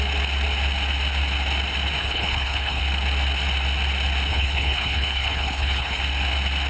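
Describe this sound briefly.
Single-engine light airplane in steady level flight: a constant low engine drone under loud wind rush on a camera mounted outside the plane, unchanging throughout.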